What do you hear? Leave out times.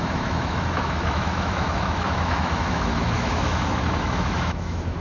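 Steady city street traffic noise, with the low hum of a large vehicle's engine running close by.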